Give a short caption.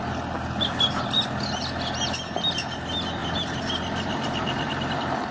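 Diesel engine of a Rastrojero pickup running steadily as it tows a grain hopper trailer.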